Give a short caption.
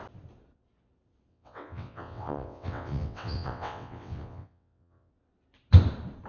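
Table tennis rallies: the ball clicking back and forth off the rackets and the table in quick runs, with brief high pings.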